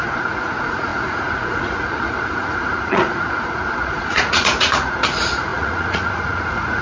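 A deck of tarot cards being handled and shuffled by hand: a single card tap about three seconds in, then a quick run of card clicks about a second later, over steady background hiss.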